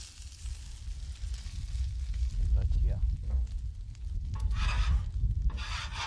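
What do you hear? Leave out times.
Bacon fat sizzling on a hot steel flat-top griddle.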